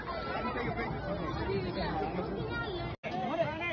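Several voices talking over one another, the chatter of a small group of people close by, cut off by a brief dropout about three seconds in.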